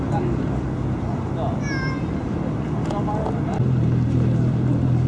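Outdoor ambience: a steady low hum with faint, indistinct voices, and one short, high call with several overtones about halfway through.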